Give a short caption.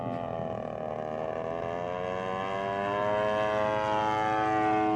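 The DLE 55 single-cylinder two-stroke petrol engine of a large-scale radio-controlled Tiger Moth biplane running in flight.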